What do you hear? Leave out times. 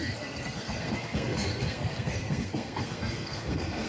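A double-stack container train's well cars rolling past close by: a steady rumble with the clicking and clatter of wheels on the rails.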